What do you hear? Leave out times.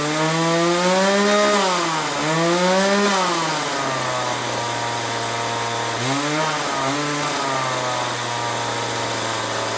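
Chainsaw engine idling and revved repeatedly with no cutting.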